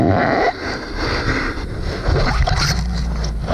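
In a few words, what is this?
water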